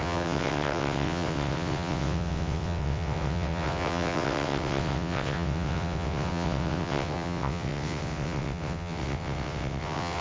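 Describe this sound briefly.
Jeep Grand Cherokee WJ's engine working at crawling speed off-road, the revs rising and falling again and again as the throttle is worked over the rutted ground.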